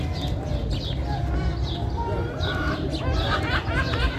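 Many birds chirping, a stream of short falling chirps that grows busier about halfway through, over a low murmur of people's voices.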